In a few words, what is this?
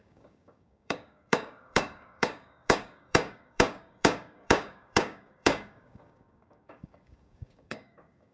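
hammer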